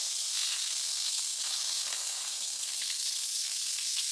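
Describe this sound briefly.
Garden hose with a sweeper nozzle spraying a hard jet of water against a brick wall: a steady, high hiss of spray and splatter that holds at an even level.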